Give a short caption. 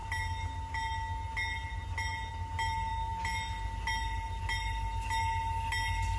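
Amtrak Downeaster passenger train rolling into the station.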